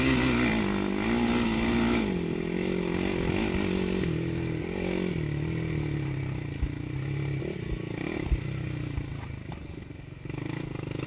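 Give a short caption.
Suzuki LT-R450 quad's single-cylinder four-stroke engine running under way on a dirt track, its revs rising and falling with the throttle.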